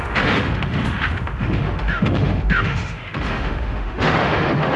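Black-powder cannon and gunfire: a run of sharp bangs over a continuous low rumble, with a heavy report about four seconds in.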